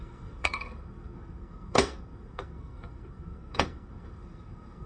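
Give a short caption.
Scattered metallic clinks and knocks of steel lathe tooling being handled, about nine in all, some ringing briefly.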